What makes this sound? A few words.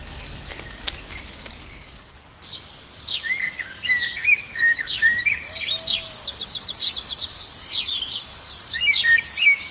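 songbird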